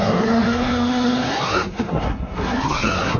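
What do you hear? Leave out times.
FPV quadcopter's brushless motors and propellers.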